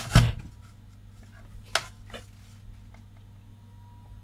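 Multimeter probes being handled and set down on a monitor power supply board: a thump just after the start, then a sharp click about two seconds in and a fainter one just after, over a low steady hum.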